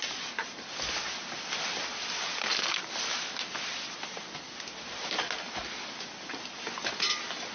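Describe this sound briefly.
Rustling and scattered clicks and knocks of someone moving about and handling things.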